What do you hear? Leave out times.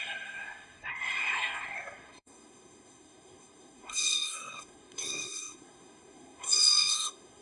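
Cats meowing.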